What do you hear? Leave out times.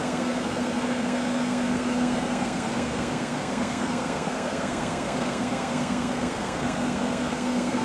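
Steady rumble and hum of an underground MTR metro platform.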